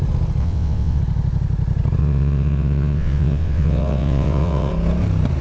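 Yamaha XSR 700's parallel-twin engine being opened up hard to pop the front wheel up in a short wheelie. The engine note swings up and down about three and a half seconds in.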